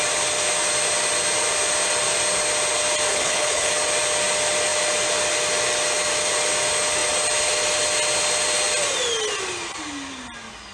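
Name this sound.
vacuum cleaner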